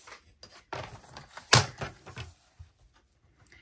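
Paper rustling as a sheet is handled, with a few light knocks as a paper trimmer is set down on the cutting mat and the paper positioned in it; the sharpest knock comes a little under two seconds in.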